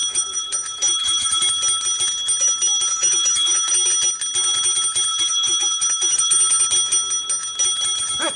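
A bell ringing continuously with a rapid, even trill, like an electric or alarm bell. It stops just before the end, with a brief gliding tone.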